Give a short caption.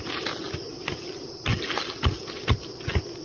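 Steady high-pitched insect chorus.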